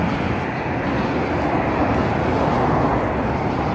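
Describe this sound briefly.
Road traffic.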